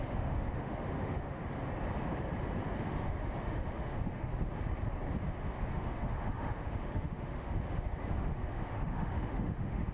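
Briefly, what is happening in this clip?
Steady wind noise buffeting the microphone at downhill longboarding speed, with road rumble underneath from rolling on asphalt.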